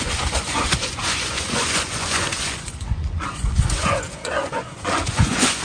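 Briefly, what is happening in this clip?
Two dogs panting and sniffing as they nose into shrubs, with leaves and branches rustling.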